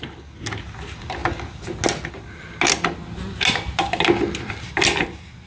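Ratchet wrench clicking faintly in short bursts, about eight times, while a nut is tightened down.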